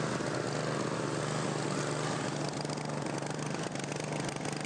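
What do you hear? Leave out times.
Briggs & Stratton 20 hp OHV V-twin lawn-tractor engine running loud through a custom dual exhaust made from old lawnmower mufflers, as the tractor drives.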